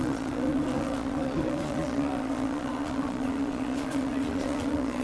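A steady, unbroken humming tone over an even background hiss, with a few faint higher tones coming and going.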